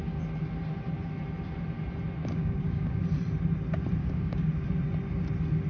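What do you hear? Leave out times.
Cabin noise of an Airbus A320 taxiing: a steady low rumble of the jet engines and airframe, with a faint steady hum.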